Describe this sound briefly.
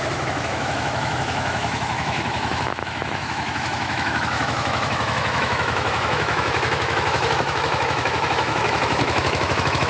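Power tiller's single-cylinder diesel engine running steadily under load as the tiller drives through a flooded paddy field on cage wheels. Its pitch rises and falls slowly a few times.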